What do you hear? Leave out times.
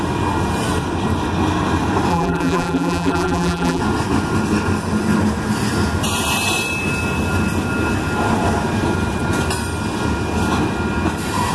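Freight train of covered hopper cars rolling steadily past: a continuous rumble and rattle of steel wheels on rail, with thin steady high tones above it and a few sharp clacks.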